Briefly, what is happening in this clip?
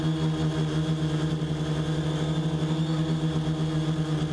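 Quadcopter drone's electric motors and propellers humming steadily at one pitch.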